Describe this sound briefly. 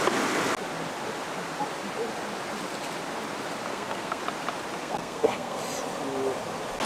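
Stream water rushing over rocks in small rapids: a steady, even hiss.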